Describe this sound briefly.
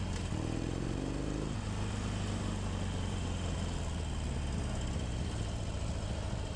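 Harley-Davidson Iron V-twin with Screamin' Eagle slip-on exhausts, heard while riding.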